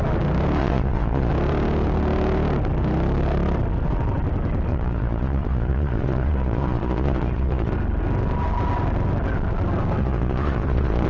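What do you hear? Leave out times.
Yamaha Mio Sporty scooter's single-cylinder four-stroke engine, fitted with a 28mm Keihin carburettor, running at low speed in traffic.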